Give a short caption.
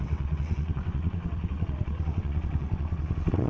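Motorcycle engine idling steadily.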